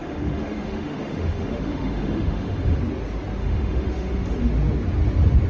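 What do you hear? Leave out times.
Electric shaver buzzing steadily as it is worked over the back of the neck during a haircut cleanup, over a constant shop hum.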